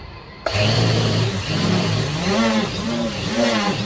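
Four RacerStar 2216 810 kV brushless motors spinning Gemfan 10x4.5 propellers on a hand-held quadcopter, starting suddenly less than a second in. From about two seconds in their pitch rises and falls about twice a second as the flight controller, on its initial untuned PID and filter settings, fights the hand's forced tilts.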